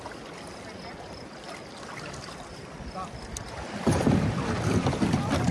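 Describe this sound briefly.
Rushing river water around a pair of lashed skin-on-frame canoes.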